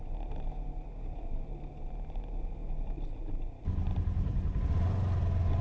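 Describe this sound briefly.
Side-by-side UTV engine running on the move, a steady low rumble.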